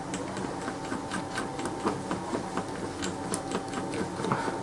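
A thin stick stirring thinned acrylic model paint in a small pot, tapping lightly and irregularly against the pot's sides: several faint clicks a second.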